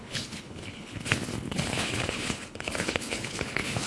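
Havanese puppy gnawing and chewing a small felt tennis ball: faint, irregular scratchy clicks and crinkles that begin about a second in.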